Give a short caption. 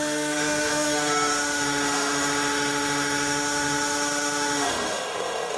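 RCGF 15cc Stinger single-cylinder two-stroke petrol engine with its propeller running at high revs, near full throttle for top-end mixture tuning.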